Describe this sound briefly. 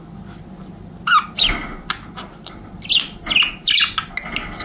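Pet budgerigars chattering in quick, squawky chirps.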